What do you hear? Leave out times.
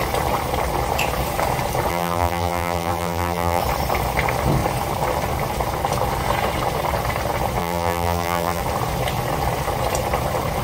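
Sauce boiling steadily in a stainless steel sauté pan, with scattered small pops of bursting bubbles, as it reduces.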